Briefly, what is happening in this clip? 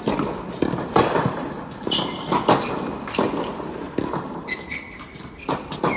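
Tennis balls struck by rackets and bouncing on a hard court during a rally, each hit a sharp pop that rings on in a large echoing hall.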